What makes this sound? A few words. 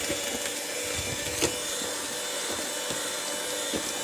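hand mixer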